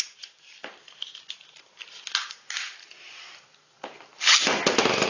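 Plastic clicks of a Beyblade top being fitted to its launcher. Then the ripcord is pulled to launch it, a loud ripping burst about a second long near the end, and the top starts spinning in the plastic stadium.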